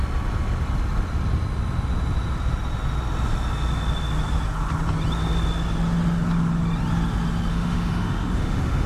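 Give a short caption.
Wind and road noise from riding a 2019 Yamaha Tracer 900 GT motorcycle, whose engine is an inline three.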